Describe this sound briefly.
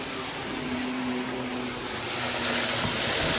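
Shark upright vacuum cleaner running over carpet, sucking up a mess of small plastic pieces, sequins and glitter that rattle and crackle up through it into the dust cup. The steady motor hum sits under a rattling hiss that swells several times as the head passes over the thicker piles.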